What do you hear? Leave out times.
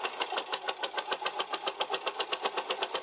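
Lanz Bulldog tractor's single-cylinder two-stroke hot-bulb engine running with a fast, even knocking beat.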